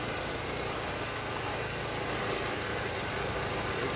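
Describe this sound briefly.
Motorcycle riding slowly along a dirt track.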